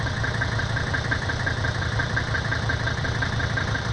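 Mercedes-Benz W126 sedan's engine idling steadily, with an even fine pulsing.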